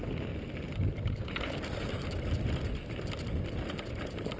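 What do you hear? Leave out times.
Mountain bike riding over a gravel singletrack trail: rumble of the tyres on loose stone and rattling of the bike, with scattered knocks and wind on the microphone.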